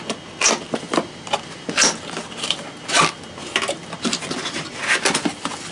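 Cardboard box being opened by hand: irregular scraping and rustling of the top flaps, with about five louder sharp snaps.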